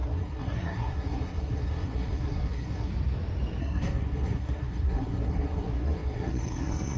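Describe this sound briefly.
Hiroden streetcar No. 707 running on the track and moving off.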